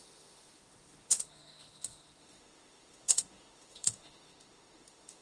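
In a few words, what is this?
computer keyboard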